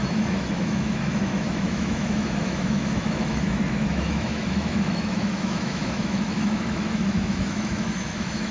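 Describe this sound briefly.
Container freight train rolling steadily across a masonry arch viaduct: a continuous, even rumble of the wagons passing, with no horn or other distinct events.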